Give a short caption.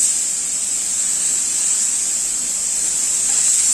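Gravity-feed compressed-air spray gun spraying car paint onto a body panel.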